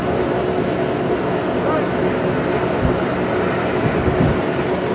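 Steady outdoor background noise, with wind buffeting the microphone in low gusts and one sharp click near the end.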